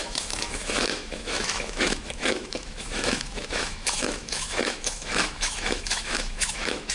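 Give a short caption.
Close-up biting and chewing of a frost-covered block of pink ice: a continuous run of crisp crunches and crackles.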